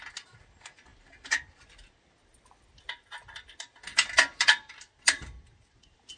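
Aluminium ladder plates and locking pins of a pontoon diving board frame clinking and tapping as the pins are fitted by hand: a scatter of sharp metal clicks, the loudest a little past the middle.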